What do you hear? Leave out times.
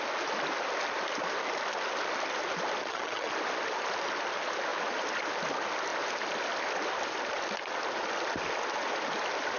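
Shallow mountain stream rushing steadily over stones.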